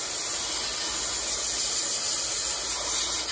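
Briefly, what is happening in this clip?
Handheld steam cleaner blowing a jet of steam onto an iced-up refrigerator evaporator coil to melt the ice blockage.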